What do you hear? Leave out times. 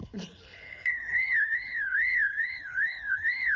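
A baby's held vocal 'aah'.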